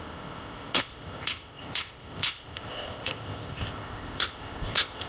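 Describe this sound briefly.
Hand hammer striking a red-hot railroad spike on a steel anvil while the wrapped axe eye is shaped: about a dozen irregularly spaced blows, several with a brief high ring.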